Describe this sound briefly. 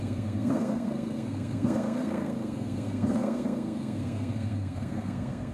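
1964 Pontiac GTO's 389 V8 with Tri-Power carburettors, running loud through a Magnaflow stainless exhaust.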